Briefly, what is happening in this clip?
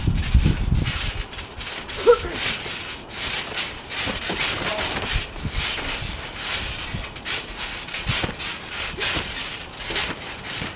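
Irregular dull thumps and rustling from people moving on a trampoline mat and a basketball bouncing on it.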